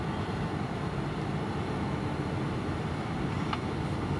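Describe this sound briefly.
Steady road and engine noise heard inside a moving car's cabin.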